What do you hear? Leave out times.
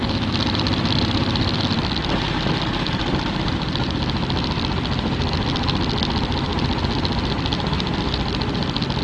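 Motorcycle engine running steadily at cruising speed, mixed with continuous wind and road noise, heard from the bike being ridden.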